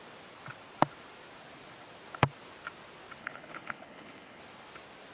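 Small hard plastic parts clicking and tapping as they are handled and set down on a countertop: two sharp clicks, about a second and a half and two and a half seconds in, with a few lighter ticks around them, over faint room tone.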